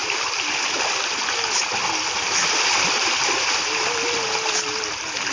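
A crowded school of fish splashing and thrashing at the water surface, a continuous churning with sharper splashes now and then.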